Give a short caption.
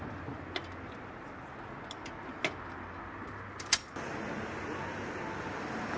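Street background noise with traffic, broken by a few sharp clicks.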